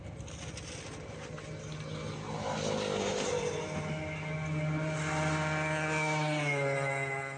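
A motor vehicle passing on the road. Its engine note rises in pitch as it speeds up, is loudest with tyre hiss about five to seven seconds in, then holds a steady pitch.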